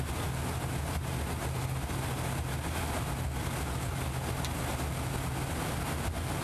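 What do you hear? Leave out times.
Cabin noise of an ATR 72-500 taxiing after landing: its twin Pratt & Whitney Canada PW127 turboprops and propellers running with a loud, steady low hum.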